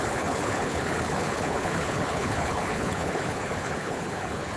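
Steady rush of floodwater pouring across a waterlogged road.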